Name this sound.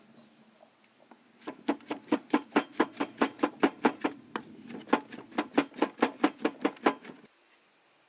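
cleaver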